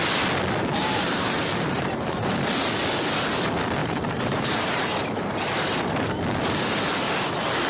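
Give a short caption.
Heavy wind buffeting a phone's microphone on a moving motorcycle.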